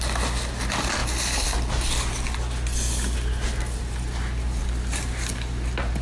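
Tissue paper and a paper gift bag rustling and crinkling in small, irregular bursts as a gift is unwrapped, over a faint steady low hum.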